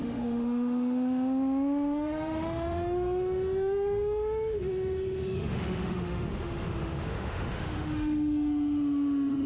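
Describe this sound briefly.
Sport motorcycle engine recorded from on board during a track lap.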